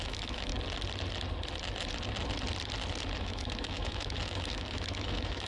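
Wind rushing over a bicycle-mounted camera's microphone at about 40 km/h: a loud, steady rush with a deep rumble, mixed with a dense crackle from the tyres on the road.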